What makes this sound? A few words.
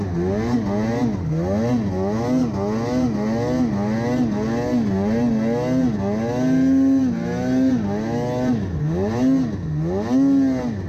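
snowmobile engine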